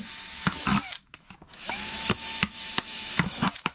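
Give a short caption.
Cordless drill boring holes in a plastic water bottle.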